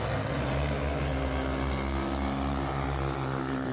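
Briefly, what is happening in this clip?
A junior dragster's small engine at full throttle.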